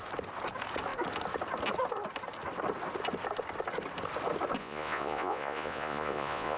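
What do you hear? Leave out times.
Horse's hooves galloping: a fast, continuous clatter of hoofbeats.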